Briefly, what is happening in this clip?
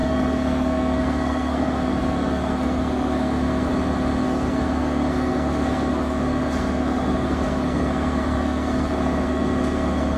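Air compressor of the SNCF BB 22200-class electric locomotive BB 22262 running steadily while the locomotive stands, a continuous hum with several held tones.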